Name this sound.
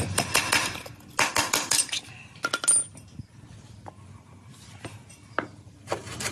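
hand tools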